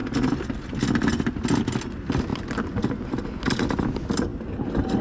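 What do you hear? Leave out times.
Wiegand summer bobsled running down its steel trough at speed: a steady rumble with many sharp clacks and rattles throughout.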